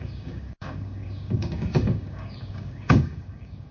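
A few separate dull knocks of wood and tools against the fascia board as it is worked into place, the loudest about three seconds in, over a steady low hum.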